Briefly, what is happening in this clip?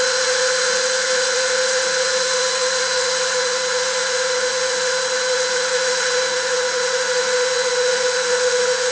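Dremel rotary tool spindle spinning up to about 30,000 RPM.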